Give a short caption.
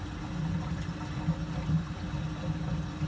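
Wire EDM machine humming steadily as its work tank drains.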